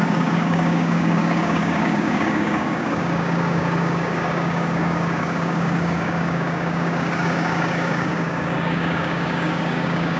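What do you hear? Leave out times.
Pressure washer running steadily, a constant engine-and-pump hum under the hiss of water jetting from a rotary surface cleaner onto concrete.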